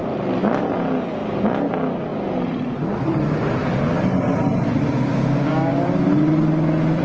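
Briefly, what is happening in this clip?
Supercar engines revving, their pitch rising and falling again and again, with a few sharp pops.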